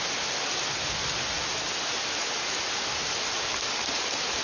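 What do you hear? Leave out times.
Steady hiss of heavy rain.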